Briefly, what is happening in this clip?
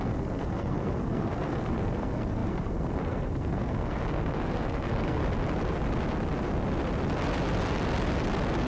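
Loud, steady wind buffeting the microphone of a moving vehicle, mixed with its low road and engine rumble.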